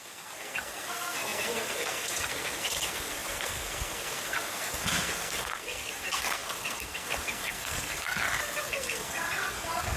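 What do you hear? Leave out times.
Short chirping bird calls, typical of chickens, over a steady noisy background.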